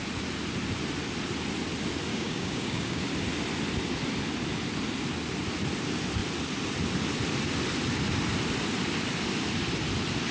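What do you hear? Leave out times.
Ocean surf breaking and washing up the beach: a steady, unbroken rushing noise with a heavy low rumble underneath.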